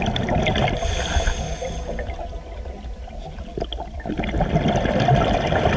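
Underwater bubbling and gurgling over a low rumble: a scuba diver's exhaled air bubbles rising past the camera.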